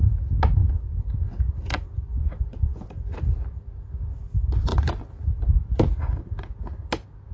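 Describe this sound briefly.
Sharp, irregular plastic clicks and taps as a small white plastic peg rack from a toy medkit playset is handled and snapped into place in the case's plastic lid, over a low handling rumble.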